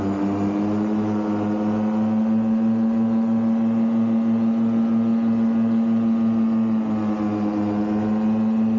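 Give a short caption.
Vittorazi Cosmos 300 two-stroke paramotor engine and propeller running steadily at cruise in flight.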